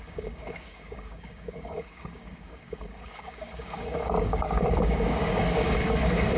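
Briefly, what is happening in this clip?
Sea water rushing and splashing along the hull of a plastic sit-on-top fishing kayak as it is paddled out and rides surf, with wind buffeting the microphone.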